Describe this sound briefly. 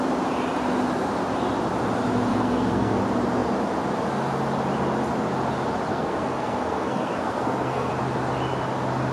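Steady rumble of distant motor traffic.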